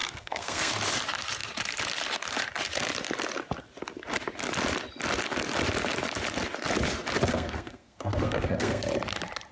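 Thin clear plastic bag crinkling and rustling with sharp crackles as a solar charge controller is unwrapped and handled. The rustling comes in uneven spells with a few short pauses.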